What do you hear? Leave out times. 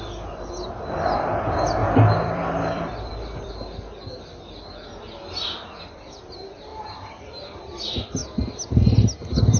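Small birds chirping: many short, high chirps follow one another quickly, over a low background rumble.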